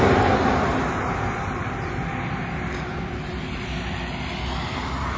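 Road traffic going by: tyre and engine noise from a passing vehicle swells at the start and fades over a couple of seconds into a steady rush of traffic noise.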